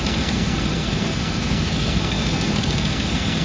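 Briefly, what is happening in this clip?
Helicopter in steady cruise flight, heard from inside the cabin: a constant loud drone of engine and rotor with a few steady whining tones over it.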